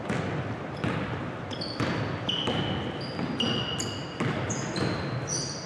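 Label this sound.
shoe squeaks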